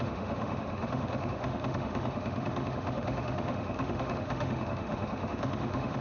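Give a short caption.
Juki HZL-F600 domestic sewing machine free motion quilting, stitching steadily with a fast, even rhythm that runs without a pause.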